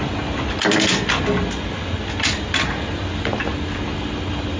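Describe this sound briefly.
Irregular metal clicks and knocks from the clamps and tensioning gear of a steam-bending jig being worked on a steamed oak plank.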